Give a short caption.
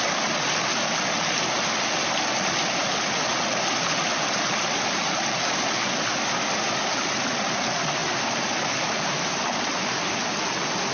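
Steady rushing of running water, like a stream or small waterfall, starting abruptly and holding one even level throughout.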